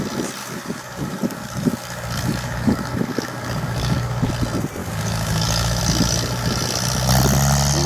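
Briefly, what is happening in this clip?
Shibaura SD4000 tractor's diesel engine running hard while it pulls a trailer loaded with rice sacks across a muddy rice field.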